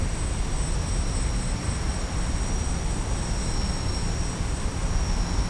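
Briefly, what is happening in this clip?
Quadcopter motors and propellers running steadily in low flight: an even rushing noise with a thin, steady high whine.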